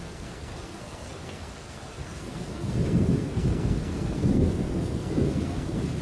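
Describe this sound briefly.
Thunder over steady rain.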